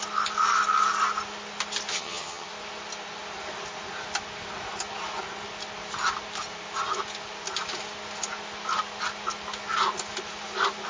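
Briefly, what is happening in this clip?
Hand caulk gun laying beads of caulk on a shower wall board: irregular clicks of the trigger and short rubbing, squeezing noises as the nozzle is drawn along, over a steady low hum.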